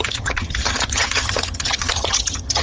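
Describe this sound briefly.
Thin plastic wrapper of an individually packed sachima crinkling as it is torn open and peeled off the bar, with many irregular crackles.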